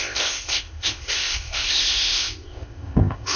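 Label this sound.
aerosol spray can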